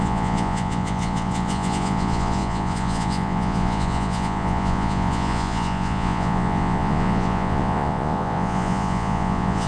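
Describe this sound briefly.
Diesel road-switcher locomotive running steadily as it moves slowly past at low throttle: a constant low engine hum with a steady mid-pitched whine.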